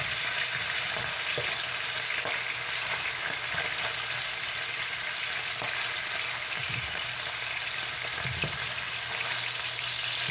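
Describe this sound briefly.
Salmon pieces frying in hot oil in a frying pan: a steady sizzle with scattered sharp pops of spitting oil as the pieces are turned over.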